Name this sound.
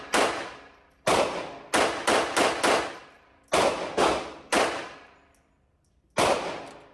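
pistol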